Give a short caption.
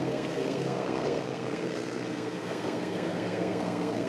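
Motorcycle engine running hard as it circles the wooden wall of a well-of-death drum.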